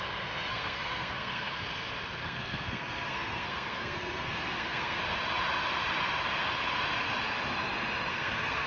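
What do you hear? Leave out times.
Jet engines of a Boeing twin-jet airliner running steadily as it touches down and rolls out along the runway.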